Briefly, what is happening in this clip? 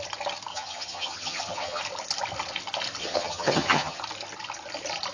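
Kitchen tap running into a plastic basin in a stainless steel sink, with splashing and dripping as a wet cat's fur is rinsed and squeezed by hand.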